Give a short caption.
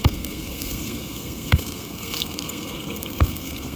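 Meat stewing in a large metal pan over an open wood fire, with a steady low sizzle. About ten sharp metallic knocks and clinks come at irregular intervals as a steel bowl is tipped into the pan and a ladle stirs.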